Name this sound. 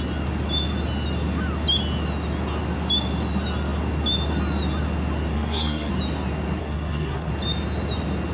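birds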